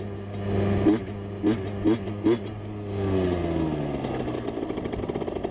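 Small 49cc enduro motorcycle engine pulling steadily, with several quick blips of revs in the first few seconds. The pitch then falls as the throttle is rolled off and the bike slows, leaving a rapid, rough pulsing at low revs.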